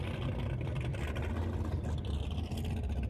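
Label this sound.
motorboat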